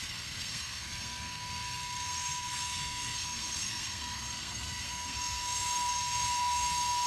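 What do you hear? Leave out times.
Freight train's covered hopper cars rolling past, steel wheels on rail with a steady hiss that grows louder.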